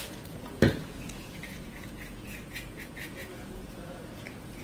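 A single sharp knock about a second in, a small bottle set down on the craft table, followed by faint light scratching and ticking of a paintbrush dabbing paint onto the canvas.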